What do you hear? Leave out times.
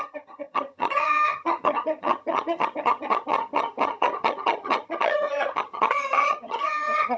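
A flock of hens clucking loudly and without pause, with a rooster crowing among them.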